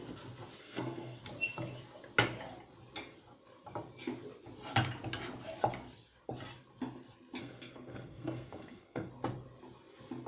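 Wooden spoon scraping and knocking against a stainless steel saucepan while stirring a thick butter-and-flour roux, in irregular strokes, with one sharper knock about two seconds in.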